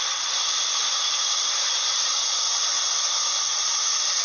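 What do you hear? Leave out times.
Large sawmill band saw ripping lengthwise through a mahogany log: a steady, loud hiss with a thin high whine.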